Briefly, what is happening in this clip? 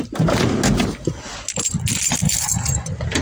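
Keys jangling and clinking, with irregular knocks and rustling of a hand-held phone as someone gets out of a car and walks, over a low rumble.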